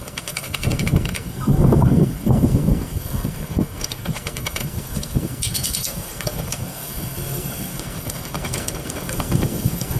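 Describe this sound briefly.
Hand wrench working the lug nuts off an alloy car wheel: runs of quick metallic clicks, a few single clinks, and low scraping and handling noise as the nuts are loosened and spun off.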